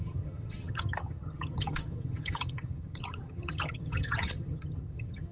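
Water sloshing and splashing in a bucket as a hand scrubs a muddy plastic toy zebra, with irregular small clicks and knocks of the plastic figure.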